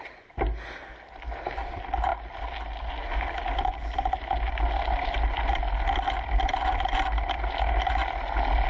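Kona Coiler full-suspension mountain bike riding a gravel forest trail, heard from a handlebar-mounted camera: tyres rolling on gravel and the bike rattling and clicking over bumps, over a steady low wind rumble. A sharp knock comes near the start, and the noise builds from about half a second in as the bike picks up speed.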